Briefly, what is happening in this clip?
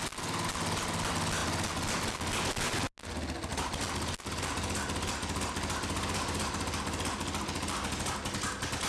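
Engine of a 1965 Harley-Davidson pan/shovel V-twin chopper, kick-started on its first start after sitting about twenty years.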